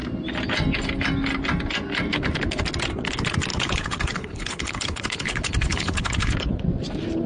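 Hand socket ratchet clicking rapidly as a nut is run up on the front suspension, a fast run of clicks that stops about six and a half seconds in.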